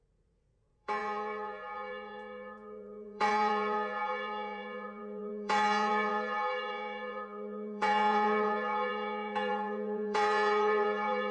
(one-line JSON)
{"title": "Chastre, Belgique - Chastre bell", "date": "2011-03-13 15:10:00", "description": "The bell of Chastre ringed manually. It's a very old and very poor bell.", "latitude": "50.61", "longitude": "4.64", "timezone": "Europe/Brussels"}